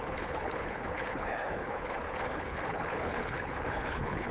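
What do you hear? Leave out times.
Bicycle rolling over a brick-paved street: a steady rumble from the tyres on the pavers, with fast small rattles from the bike.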